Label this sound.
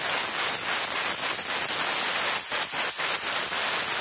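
compressed air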